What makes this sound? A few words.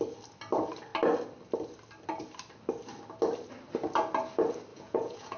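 stirring spoon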